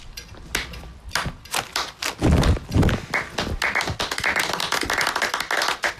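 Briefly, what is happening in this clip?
A stage microphone being handled: scattered taps and two dull thumps.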